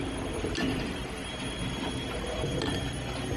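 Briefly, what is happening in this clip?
An automatic honey filling and capping machine running with a steady mechanical hum. Short hisses like air being let out come several times.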